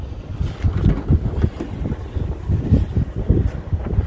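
Wind buffeting the microphone: uneven low rumbling gusts.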